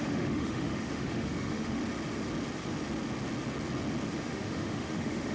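The nine Aeon 1 engines of a Terran 1 rocket first stage firing together in a ground static fire test, a loud, steady rocket roar.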